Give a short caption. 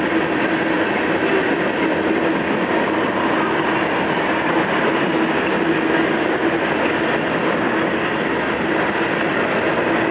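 Freight train of covered hopper cars rolling past a grade crossing: steady noise of steel wheels on the rails.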